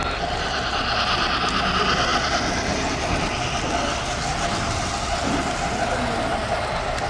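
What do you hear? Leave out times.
HO scale model trains running along layout track: a steady whir of motors and wheels.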